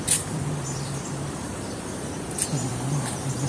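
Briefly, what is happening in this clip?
City street ambience: a steady low hum of traffic and engines, with a few short bird chirps.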